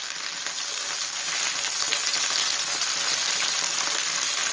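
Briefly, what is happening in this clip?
Broccoli florets sizzling as they fry in hot mustard oil in a pan, with a wooden spatula stirring and scraping against the pan now and then.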